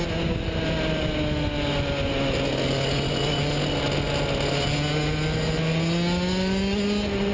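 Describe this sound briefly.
Rotax DD2 shifter kart's 125cc two-stroke engine at full racing effort, heard from the driver's helmet.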